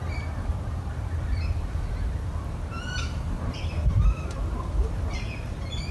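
Small birds calling in short, scattered chirps and rising notes, over a low outdoor rumble that swells briefly about four seconds in.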